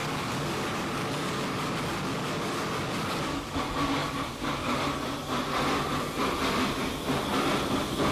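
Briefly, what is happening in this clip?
Baldwin cog steam locomotive, Pikes Peak Cog Railway's Engine #4, working with steam and mechanical running noise.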